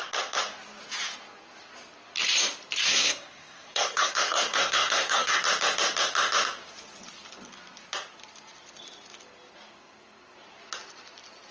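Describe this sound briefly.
Metal screwdriver tip scraping back and forth across the Gorilla Glass 3 screen of a Sony Xperia E4 in quick runs of strokes.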